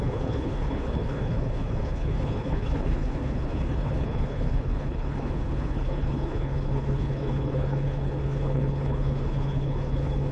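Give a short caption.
Combine harvester running steadily, its engine and machinery making a constant low drone.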